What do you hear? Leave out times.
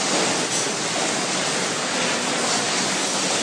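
Loud, steady din of running factory machinery, with a few faint clicks.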